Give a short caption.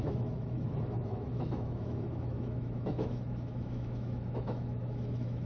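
JR Kyushu 783 series limited-express electric train running at speed, heard from inside the front car. A steady low hum sits under the rumble of wheels on rail, with scattered clicks throughout.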